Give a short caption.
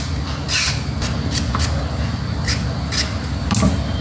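Vegetable peeler scraping the skin off a green banana in short strokes.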